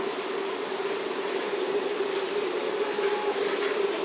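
Steady mechanical drone with a constant low hum from running kitchen equipment, with a few faint clicks.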